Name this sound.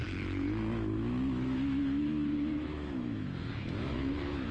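dirt bike engine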